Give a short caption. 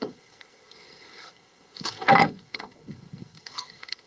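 A spinning reel being cranked in against fish on the line: scattered light clicks and rattles.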